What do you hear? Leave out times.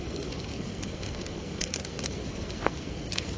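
Pak choi being harvested by hand: crisp snaps and crackling rustles as the outer leaves and stems are broken off and handled, a dozen or so scattered clicks at irregular intervals.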